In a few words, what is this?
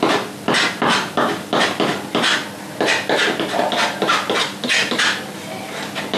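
palette knife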